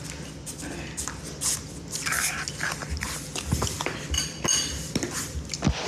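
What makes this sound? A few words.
plastic toys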